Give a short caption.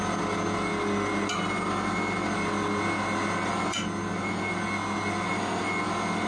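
Ankarsrum 6230 stand mixer running steadily as it kneads bread dough.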